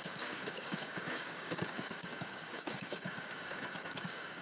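Typing on a computer keyboard: a quick, irregular run of key clicks that stops near the end.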